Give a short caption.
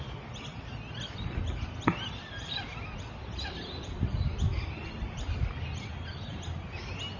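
Many birds chirping and calling in the trees, with short, overlapping chirps and warbles throughout, over a steady low rumble.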